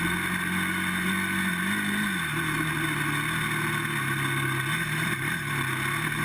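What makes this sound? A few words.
ATV engine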